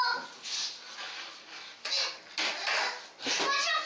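Young children's voices: a high child's cry right at the start, then short breathy vocal bursts and a few sharp knocks.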